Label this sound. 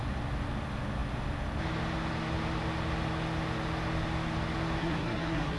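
cooling fan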